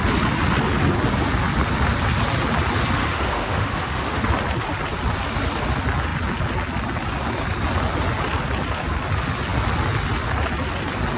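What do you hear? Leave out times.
Wind rushing over the handlebar-mounted microphone of a moving motorcycle, with the bike's engine and tyre noise underneath as it rides over grass.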